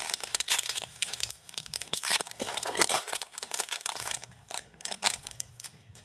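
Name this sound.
card pack wrapper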